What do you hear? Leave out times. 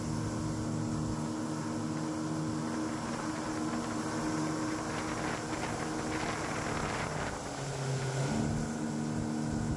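Motorboat engine running steadily, with wind on the microphone.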